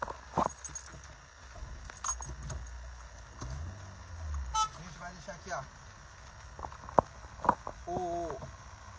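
Low, steady rumble of a slow-moving car heard from inside the cabin, swelling briefly a little before halfway. Scattered light knocks and clicks, a short horn-like tone just past halfway, and faint voices in the background.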